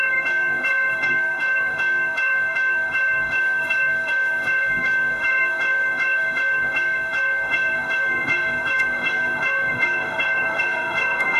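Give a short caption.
Railroad grade-crossing warning bell ringing steadily.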